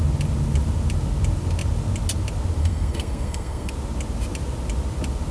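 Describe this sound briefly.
Steady low rumble of a car driving slowly, with a few sharp clicks scattered through it.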